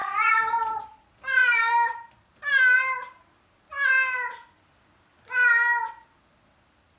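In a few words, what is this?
cat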